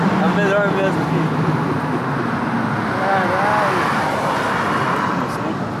Manchester International Airport - Ringway Road
On Ringway Road, facing runway 23R.
Greater Manchester, UK, 21 September 2010